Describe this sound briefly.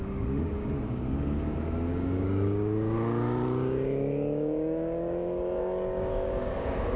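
Honda Africa Twin 1000's parallel-twin engine running at a steady highway cruise, with wind and road noise.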